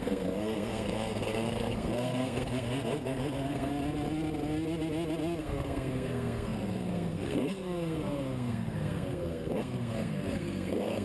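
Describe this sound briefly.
Two-stroke 125cc motocross bike engine running at low speed, heard close up.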